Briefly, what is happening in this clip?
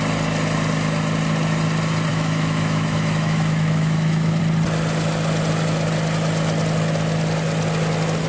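Sears Roper GT18 garden tractor's 18 hp Briggs & Stratton horizontal twin engine running steadily, driving its shaft-driven snowblower.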